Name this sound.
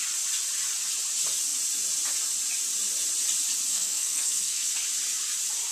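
water tap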